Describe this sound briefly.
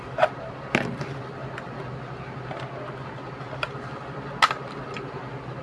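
Plastic case of a switch-mode power supply being pried open along its seam.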